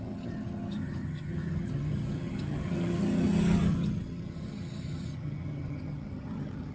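A motor vehicle passing close by, its engine growing louder to a peak about three and a half seconds in and then fading away, over a steady low hum.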